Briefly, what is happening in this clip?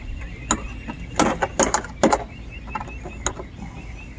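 Scattered clicks and taps of metal mounting hardware being handled against vinyl siding while a solar street light's bracket is fitted by hand.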